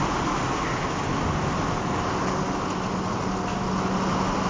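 Thunderstorm rain falling in a steady downpour, an even hiss with no breaks.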